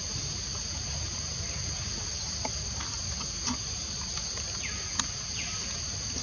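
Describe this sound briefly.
Steady high-pitched drone of insects in the trees, with a low rumble underneath.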